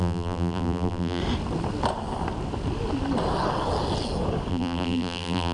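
Wind buffeting the microphone, with a few sharp crackles from a wood fire burning right beside it.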